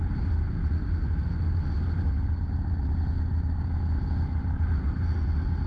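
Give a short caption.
Harley-Davidson Dyna Low Rider S (FXDLS) V-twin running steadily at cruising speed, heard from the saddle with a heavy low rumble and wind rush.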